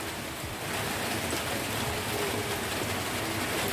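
Light drizzle falling, an even, steady hiss.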